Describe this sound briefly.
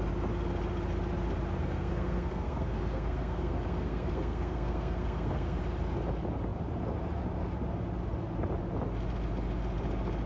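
Chevy 350 V8 in a lifted 1980 Jeep CJ5 running at highway speed through its dual exhaust, heard from inside the cab along with steady road noise.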